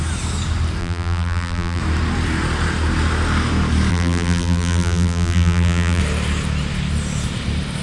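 Steady low engine hum of a motor vehicle, building slowly towards the middle and easing off near the end.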